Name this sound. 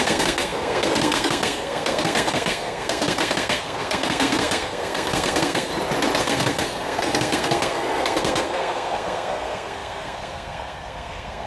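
diesel train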